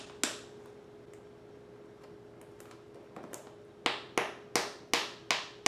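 Sharp, evenly spaced clicks, about three a second, as a taped-shut package is worked open by hand. A few come at the start, then a quiet gap, then a steady run from about three and a half seconds in, over a faint steady hum.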